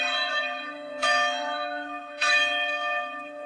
Ath, Belgique - Lanquesaint bells
The Lanquesaint two bells ringed manually in the bell tower. These bells are especially very very bad !
Ath, Belgium, July 2012